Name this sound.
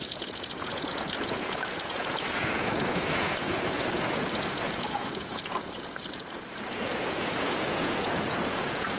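ocean waves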